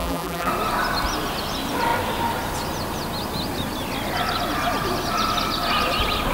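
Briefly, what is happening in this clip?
Birds singing faintly: a chorus of many short, high chirps and trills over light outdoor background noise.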